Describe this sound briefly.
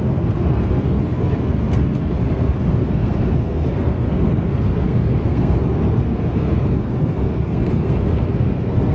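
Steady, loud cabin noise of an Airbus A330-300 in flight: a low rumble of engines and airflow heard from an economy seat.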